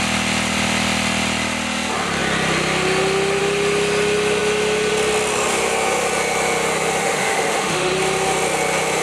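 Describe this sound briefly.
A steady motor drone runs throughout.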